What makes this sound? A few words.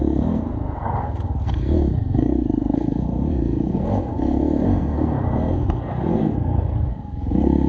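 dirt bike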